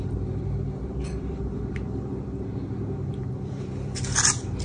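A steady low mechanical hum, like a fan or appliance running in the room, with a few faint clicks and a short rustle near the end.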